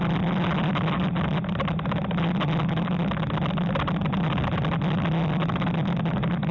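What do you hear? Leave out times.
Loud, steady wind rush and road rumble on a bicycle-mounted camera's microphone while riding at about 23 mph.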